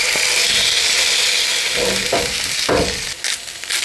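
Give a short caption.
Fish fillets sizzling as they fry in oil in a pan, with scattered short clicks and knocks of a utensil against the pan. The sizzle cuts off and restarts a few times.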